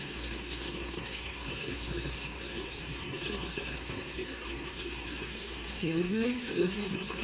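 Tap water running steadily from a faucet into a sink.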